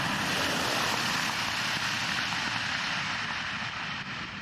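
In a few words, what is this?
propeller airplane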